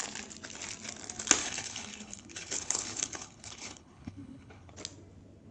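Thin clear plastic packaging sleeve crinkling as it is pulled off a keychain, dense for about four seconds with one sharp tick partway through, then only faint rustles.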